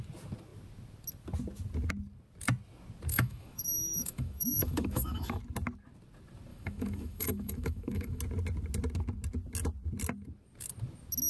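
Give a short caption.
Ratchet wrench clicking and metal tools clinking against engine parts as bolts are worked by hand. A steady low rumble runs underneath.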